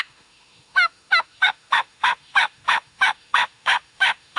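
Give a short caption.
Turkey call worked by a hunter.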